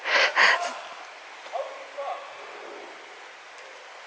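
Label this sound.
breath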